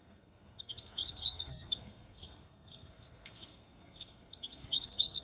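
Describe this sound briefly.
European goldfinch singing from a wire cage.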